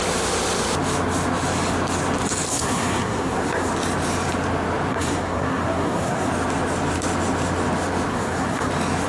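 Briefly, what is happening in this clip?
Crispy rice patties deep-frying in hot oil.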